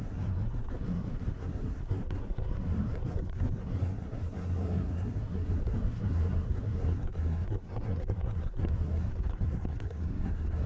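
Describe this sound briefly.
Heavy surf breaking on the shore, a loud, steady low rumble that never lets up.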